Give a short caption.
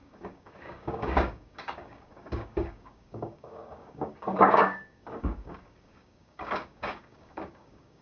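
Hard plastic housing parts of a Melitta Barista TS Smart coffee machine being handled and fitted by hand: an irregular run of clicks, knocks and scrapes.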